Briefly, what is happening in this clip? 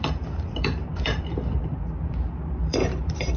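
Metal knife and fork clinking against ceramic plates while cutting bread: about six sharp clinks at uneven intervals.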